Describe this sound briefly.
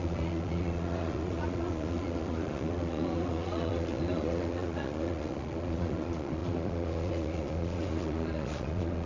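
VDL Citea CLF 120 city bus underway, heard from inside.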